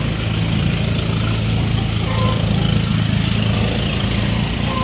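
Steady low drone of an engine running at an even speed.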